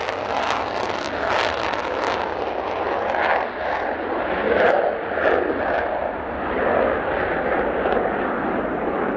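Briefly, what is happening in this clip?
Mitsubishi F-2 fighter's single F110 turbofan engine in afterburner on the takeoff roll and climb-out.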